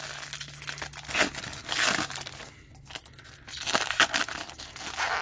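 Foil wrapper of an Upper Deck hockey card pack crinkling and tearing as it is pulled open by hand. The rustling comes in irregular surges, the loudest about two seconds in and another near the end.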